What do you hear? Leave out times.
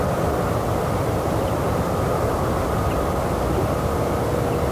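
A steady low rumble of outdoor ambience.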